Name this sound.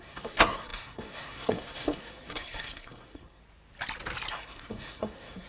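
water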